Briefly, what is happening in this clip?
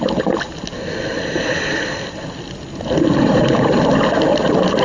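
Scuba diver breathing through a regulator underwater.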